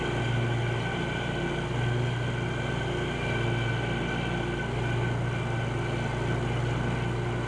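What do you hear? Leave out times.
Scag Cheetah 52-inch zero-turn mower running steadily while mowing, heard close up from on the machine: an even engine drone with a low hum that swells and eases slightly.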